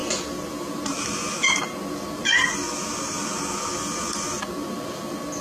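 Young tabby cat giving two short, high meows about one and a half and two and a half seconds in, with a few sharp light clicks around them and a faint steady hum underneath.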